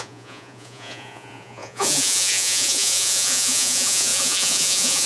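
Water from a kitchen tap running into the sink: it comes on suddenly about one and a half seconds in and runs at a steady rush for about three and a half seconds. Faint handling clicks come before it.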